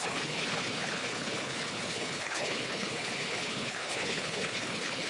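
Stage special effects, pyrotechnic spark fountains and CO2 jets, giving a steady rushing hiss, with a few faint sharp ticks.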